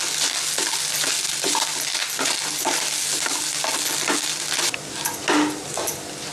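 Spatula scraping and stirring onion and coconut pieces as they fry in a little oil in a non-stick kadhai, over a light sizzle. The strokes come quickly, about three a second, and grow sparser over the last two seconds. This is the low-flame roasting of the masala until it is browned.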